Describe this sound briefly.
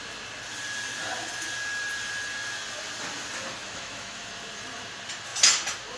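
Steady workshop-hall background noise.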